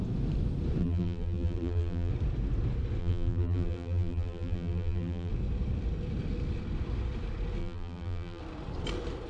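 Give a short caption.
Wind buffeting a chest-mounted GoPro's microphone while riding a road bike: a steady low rumble, with a few sharp clicks scattered through it.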